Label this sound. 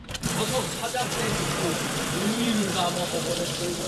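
water tap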